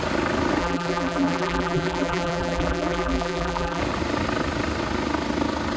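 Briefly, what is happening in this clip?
Airbus BK 117 twin-engine air-ambulance helicopter lifting off and climbing away overhead, with rotor and turbine noise throughout.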